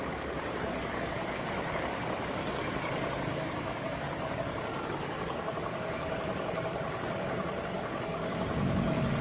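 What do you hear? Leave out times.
Truck engine running with street traffic around it.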